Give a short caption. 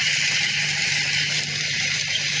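Hailstorm: hail pelting down in strong wind, a steady rattling hiss with no letup.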